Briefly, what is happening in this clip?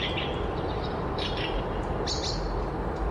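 Songbirds.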